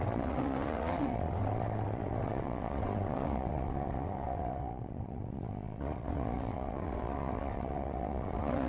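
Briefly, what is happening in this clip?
Off-road engines of quads and dirt bikes running on the move.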